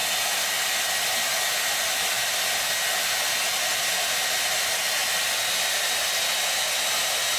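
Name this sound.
hair dryer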